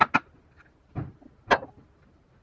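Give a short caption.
Metal-headed hammer tapping the wooden handle of a chisel as it chops into a wooden joint.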